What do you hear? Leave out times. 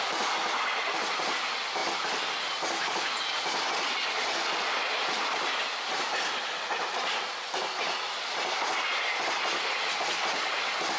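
Freight train's container flat wagons passing at speed, the wheels clattering over the rail joints in a dense run of clicks.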